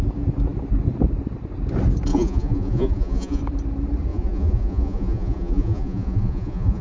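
Car engine running with a steady low rumble and a faint hum, with a few short clicks or knocks in the first half.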